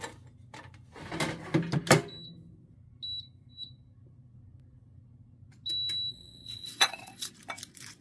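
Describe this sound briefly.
Food-preparation handling noise on a stone countertop.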